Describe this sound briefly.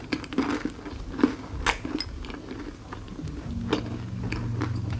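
Close-miked eating of a crisp waffle with whipped cream.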